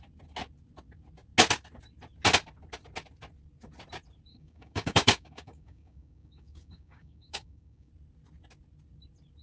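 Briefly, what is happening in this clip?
Sharp plastic clicks and knocks from a 2014 Range Rover's front grille and its clips being worked by hand.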